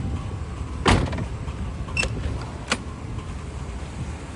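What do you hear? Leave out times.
Chevrolet Astro's 4.3-litre V6 idling steadily with the air conditioning switched off, without the rattle that appears with the AC on and that the owner suspects comes from the fan belt or tensioner. A few sharp knocks and clicks of handling.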